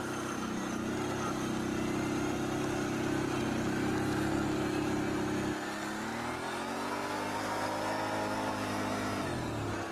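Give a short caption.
ATV engine running while riding a dirt trail, its pitch rising and falling with the throttle.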